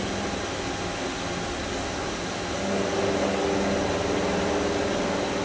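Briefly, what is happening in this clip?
Toshiba BP-150 horizontal boring mill running with a steady mechanical hum.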